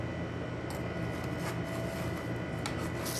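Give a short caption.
A metal spatula scraping and tapping on a metal baking tray as baked bread rolls are lifted off, with short rustles of parchment paper, in irregular strokes over a steady background hum.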